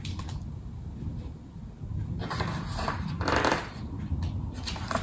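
Soft paper rustle of a picture-book page being turned, about two and a half to four seconds in, in an otherwise quiet room.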